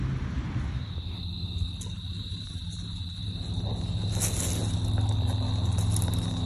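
An insect trilling a steady, high, unbroken note that starts about a second in and carries on. Under it are a low rumble and a few faint rustles in the leaf litter.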